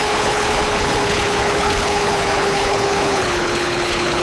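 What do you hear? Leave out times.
105 mm electric ducted fan of an HSD F-16 RC jet spooling up.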